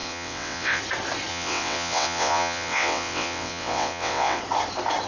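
Steel spoon stirring and scraping thick chilli paste in a steel kadhai, with a faint sizzle of hot oil underneath. Two sharper clinks of spoon on pan come about two and two and a half seconds in, followed by a run of short scrapes.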